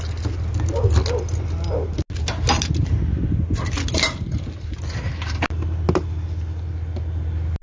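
A ring of keys jangling and clicking as a travel trailer's exterior compartment lock is worked open, over a steady low hum.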